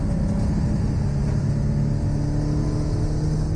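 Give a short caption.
Race-car LS V8 engine in a Mazda MX-5, heard from inside the cabin at racing speed.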